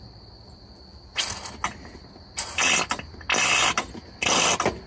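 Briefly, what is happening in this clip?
Squeeze bottle squirting penetrating oil, a mix of acetone, automatic transmission fluid and PB Blaster, into the cylinders of a seized flathead V8 to free the stuck pistons. There is some handling clatter first.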